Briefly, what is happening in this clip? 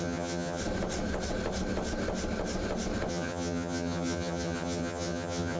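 1969 Hundested two-cylinder, 150 hp hot-bulb engine running while it warms up: a loud, even, rapid beat of firing strokes that holds steady throughout.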